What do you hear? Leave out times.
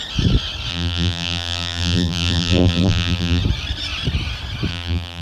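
A dense chorus of waterbirds, many birds calling over one another without a break, with irregular low thumps on the microphone.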